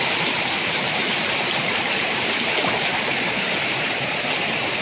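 Rushing water of a rocky mountain stream: a steady, fairly loud rush, with one short sharp sound about three seconds in.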